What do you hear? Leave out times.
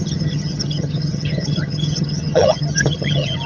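Grey francolins, an adult with young birds, give soft scattered peeps and clucks while foraging. The calls are short and fall in pitch.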